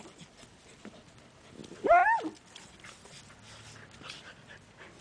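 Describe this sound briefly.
Borzoi puppies whining and yelping in play.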